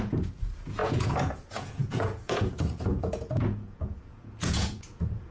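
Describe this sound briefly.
Wooden strips knocking and scraping as they are handled and pressed into place.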